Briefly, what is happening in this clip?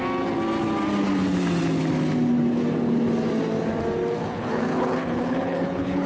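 Several endurance-racing motorcycles running hard on track, their engine notes overlapping. The pitch rises and falls again and again as they accelerate and slow for corners.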